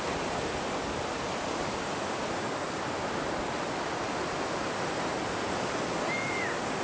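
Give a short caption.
Atlantic surf breaking on a sandy beach: a steady wash of waves crashing and running up the shore.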